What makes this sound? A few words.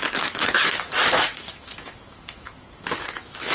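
plastic bag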